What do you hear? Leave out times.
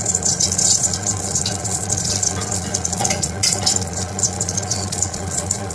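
Hot oil sizzling in a black iron wok on a gas burner, with a steady low hum underneath and a few light spoon clicks.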